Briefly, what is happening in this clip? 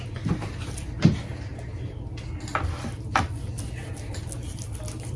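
Chef's knife trimming fat from a raw brisket on a plastic cutting board.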